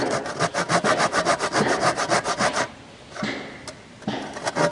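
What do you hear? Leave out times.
Hand saw cutting through a dead log in fast back-and-forth strokes.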